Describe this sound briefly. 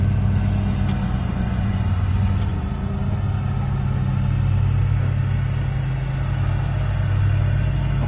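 Lawn mower engine running steadily.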